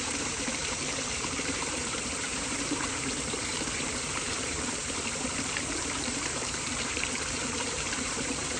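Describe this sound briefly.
Running water of a stream, a steady, even flow.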